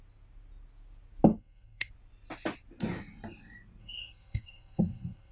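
Leatherman Surge stainless steel multitool being handled: a handful of scattered light metal clicks and knocks as the tool is turned over and a small screwdriver is pulled out of its handle.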